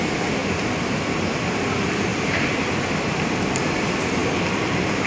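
Steady, even background noise of a large station hall, with no distinct events standing out.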